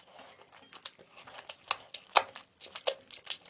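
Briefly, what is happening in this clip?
A person chewing a mouthful of rice and egg curry eaten by hand, with irregular wet mouth clicks and lip smacks as fingers are licked clean.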